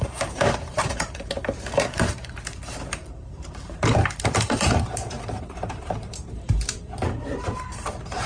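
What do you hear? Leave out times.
Rigid clear plastic clamshell packaging being pried apart and handled: irregular clicks and crackles of the plastic.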